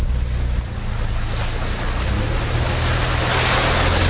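2015 Nissan Frontier Pro-4X's V6 engine running with a steady low hum while its tyres splash through puddles, the rush of water spray building from about two seconds in and loudest near the end.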